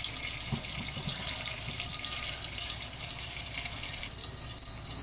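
Oil and a little butter sizzling lightly in a steel kadhai as the butter melts: a steady hiss with small crackles.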